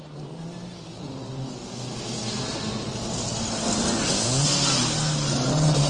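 Several Mini Cooper engines revving hard as the cars race past, getting steadily louder, with a hiss over the top. The pitch of one engine dips and rises again about halfway through.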